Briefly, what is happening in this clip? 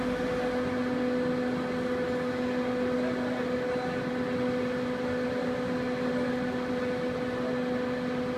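Long turntable pallet stretch wrapper running as it wraps a load: the turntable drive and film carriage give a steady mechanical hum with a constant droning tone.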